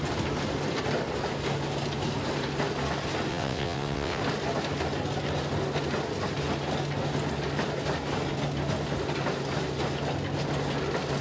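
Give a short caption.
Vintage threshing mill and Jones stationary baler running together while threshing sheaves: a steady low mechanical hum over a constant rushing noise.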